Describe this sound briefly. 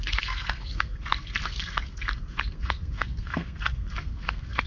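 Small water splashes and drips at a pond's edge, a quick irregular patter of many light splashes as a hand pats and flicks the water surface.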